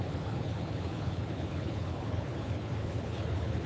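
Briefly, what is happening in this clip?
Steady low rumble of idling tour minibuses.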